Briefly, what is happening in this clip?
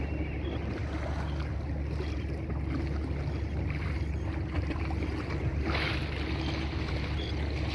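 A boat engine drones steadily and low, with wind buffeting the microphone and waves washing.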